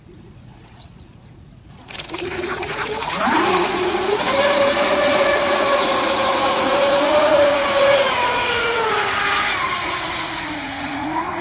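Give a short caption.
Electric radio-controlled speedboat (Genesis, on a 6S LiPo pack) launching into a run.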